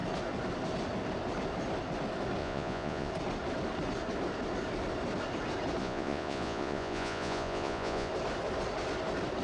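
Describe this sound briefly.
Ride noise inside a Chicago Rapid Transit 4000-series 'L' car running at a steady speed: a steady whine from the traction motors and gears under the floor, with the wheels clattering on the rails.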